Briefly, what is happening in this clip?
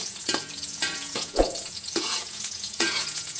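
Sliced garlic and onion sizzling in hot oil in a stainless steel wok, with a metal ladle stirring and scraping against the pan in quick clinks.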